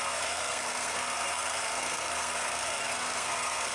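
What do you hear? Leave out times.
16mm film projector running: a steady, unchanging mechanical hum with hiss. The film itself is silent, so the steam locomotive on screen is not heard.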